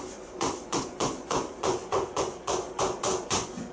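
Chalk writing on a chalkboard: a rapid run of short, sharp taps and scrapes, about four or five a second, as an equation is written out stroke by stroke.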